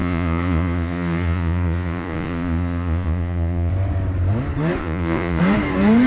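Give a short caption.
Ski-Doo Summit X 165 Turbo snowmobile's turbocharged two-stroke 850 engine running under way through snow, its pitch rising and falling again and again as the throttle is worked.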